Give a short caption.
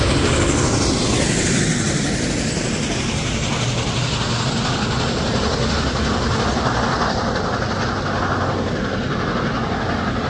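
Union Pacific 4014 Big Boy steam locomotive and its train approaching, growing steadily louder.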